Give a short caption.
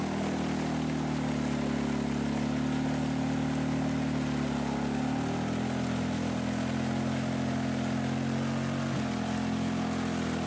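ATV engine revving up and down in short bursts.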